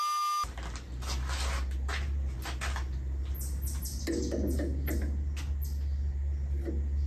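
Metal lathe running with a steady whine that cuts off abruptly under half a second in. After that, a steady low hum under a series of light metallic clicks and knocks as a caliper is handled against the stopped steel test bar.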